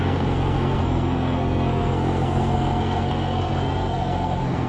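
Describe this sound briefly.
Quad bike (ATV) engine running under way, heard close from the rider's seat: a steady engine note that rises and falls a little in pitch.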